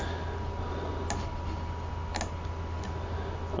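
Computer mouse clicking four times, about a second apart, over a faint steady hum.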